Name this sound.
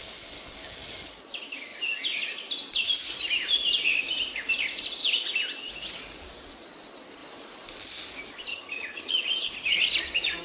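birds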